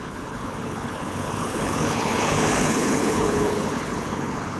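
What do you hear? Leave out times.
Street ambience with a car passing by.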